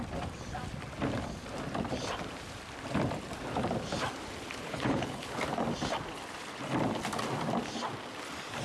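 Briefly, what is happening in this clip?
An eight-oared rowing shell under way, its oars working in a steady rhythm with repeated swells of splash and rigging noise each stroke, over wind on the microphone.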